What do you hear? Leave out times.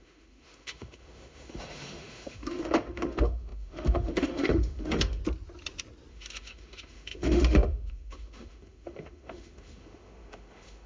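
Clunks, scrapes and thumps of a 12-volt car battery being lifted out of and set into its metal under-floor tray, in irregular bursts with a few heavier thumps.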